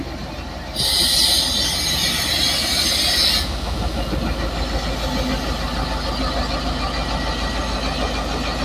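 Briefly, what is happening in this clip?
Passenger train rolling slowly past at close range, coaches first.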